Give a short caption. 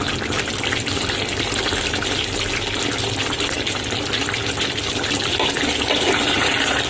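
Pan of chicken apritada in tomato sauce simmering: a faint, steady bubbling hiss.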